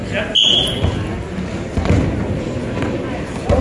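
Dull thuds of wrestlers hitting a gym mat over a murmuring crowd, with a brief, loud high-pitched call about half a second in.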